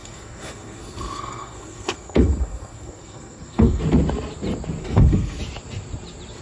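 A large plywood sheet being handled and held against the side of a pickup truck: three dull thumps about a second and a half apart, with faint outdoor background.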